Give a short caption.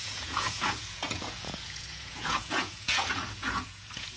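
Marinated chicken sizzling in hot oil with fried onions and chilies in a large metal pot, while a steel ladle stirs it, knocking and scraping against the pot again and again.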